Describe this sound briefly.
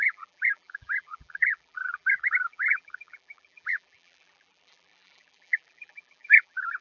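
European bee-eater calls.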